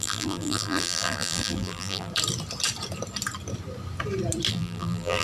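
Wet squelching of rice and kadhi (yogurt curry) being squeezed and mixed by hand on a steel plate, with sharp wet smacks and clicks now and then as a handful is eaten.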